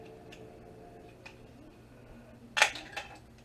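Small clicks and taps of DVD-drive parts being handled at a workbench, with one sharp click a little under three seconds in. A faint steady hum runs underneath.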